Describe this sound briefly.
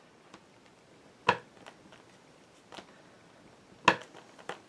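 Sparse light taps and clicks of craft tools, a glue bottle and a bone folder, being handled on a tabletop.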